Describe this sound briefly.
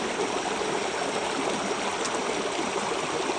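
Shallow river running over rocks: a steady, even rush of flowing water.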